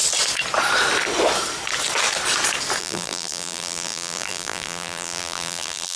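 Footsteps and rustling in dry rainforest leaf litter, with scattered twig snaps and clicks. Near the end comes a louder rustle of leaves as a hanging liana is grabbed and pulled on.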